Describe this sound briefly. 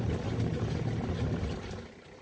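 Kuppet twin-tub portable washing machine's wash motor running, the pulsator churning water and clothes.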